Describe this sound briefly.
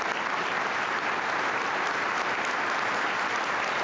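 A large banquet audience applauding steadily, sustained clapping after a speech.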